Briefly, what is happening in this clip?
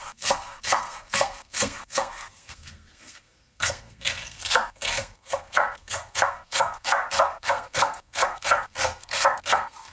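Chef's knife chopping vegetables on a wooden cutting board.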